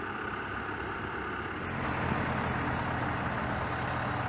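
Engines of a convoy of Harlan aircraft tow tractors running steadily as they tow helicopters along a runway, a low hum that gets louder about two seconds in.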